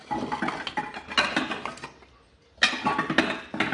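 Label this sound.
firewood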